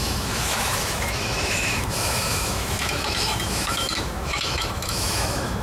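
Small metal clicks and scraping from a Honda small engine's rocker arm being handled and worked at on its valve train. The clicks come in a cluster in the middle and again near the end, over a low steady rumble.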